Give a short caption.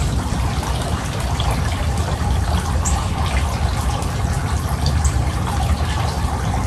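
Steady thunderstorm rain falling, with scattered drips and light taps through a constant hiss.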